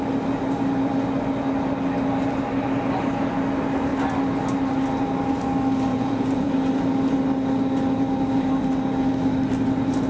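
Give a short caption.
Mercedes-Benz OC500LE bus under way, heard from inside the passenger cabin.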